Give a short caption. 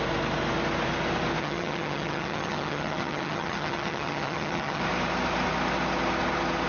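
Mitsubishi Fuso QKG-MP38FK city bus's inline-six turbo diesel (6M60) running.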